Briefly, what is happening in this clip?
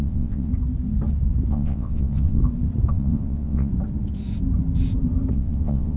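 Steady low hum of a boat's bow-mounted electric trolling motor holding the boat in place on spot-lock, its pitch wavering slightly.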